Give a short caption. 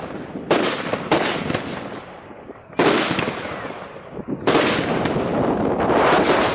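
Consumer firework cakes firing a string of aerial shells.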